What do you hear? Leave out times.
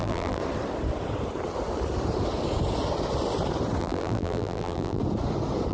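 Sea waves breaking and washing up a sandy beach, a steady rush of surf with wind buffeting the microphone.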